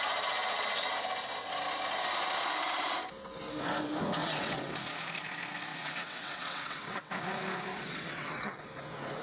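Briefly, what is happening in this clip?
Hollowing tool cutting the inside of a cherry burl vase turning on a wood lathe: a steady, rough scraping of steel on spinning wood, broken off briefly a few times.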